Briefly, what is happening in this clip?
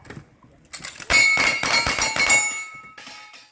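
Gunshots from two shooters firing on steel targets, each hit ringing with a metallic clang.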